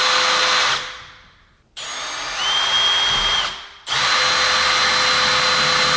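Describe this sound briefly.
Cordless drill spinning a small router-style bit, routing out a shallow mortise in the edge of a door.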